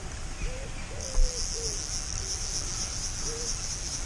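A chirring insect, grasshopper or cricket type, stridulating in a continuous high, buzzy trill that starts about a second in. It sounds over low wind rumble on the microphone, with a bump about one and a half seconds in.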